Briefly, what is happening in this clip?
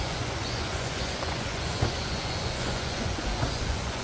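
Steady outdoor forest ambience with occasional soft footsteps on a dirt trail.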